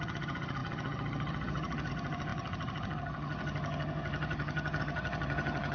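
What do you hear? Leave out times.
The single-cylinder diesel engine of a Kubota ZT140 two-wheel walking tractor runs steadily under load as it hauls a trailer of rice sheaves through deep mud.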